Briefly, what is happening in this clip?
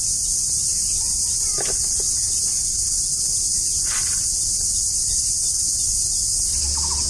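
Steady, high-pitched drone of an insect chorus, with a few faint clicks.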